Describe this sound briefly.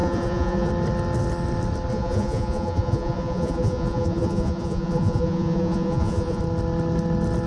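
Motorcycle engine droning steadily at highway cruising speed, with a dense low rumble underneath.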